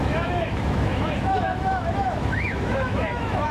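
Voices calling out at a fire scene over a steady, low engine rumble.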